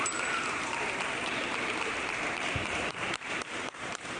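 Audience applause, a dense continuous clapping that thins out into scattered individual claps over the last second and a half.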